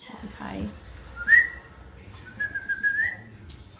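A person whistling: a short, loud rising chirp about one and a half seconds in, then a longer held whistle that lifts in pitch at its end.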